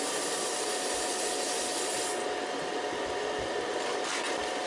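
Water running from a tap into a sink in a steady hiss while hands are washed; the hiss drops a little about two seconds in, and there is a short knock near the end.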